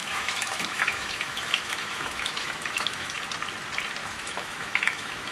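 Bone-in chicken drumette karaage shallow-frying in a little oil in a frying pan: a steady sizzle dotted with many small crackling pops.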